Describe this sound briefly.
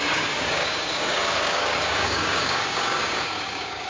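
Handheld power tool running against the sheet-steel body of a Ford Model A during a top chop.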